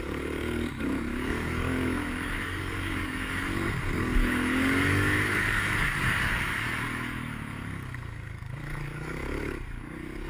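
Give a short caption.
Husqvarna 510 SMR supermoto's single-cylinder four-stroke engine, revved up through the gears and eased off again for the corners, pitch rising with each pull and falling at each shift. Wind rush over the onboard microphone swells with speed.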